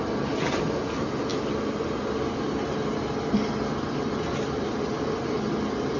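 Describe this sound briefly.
Steady machine hum, like a running fan, with a few faint soft clicks.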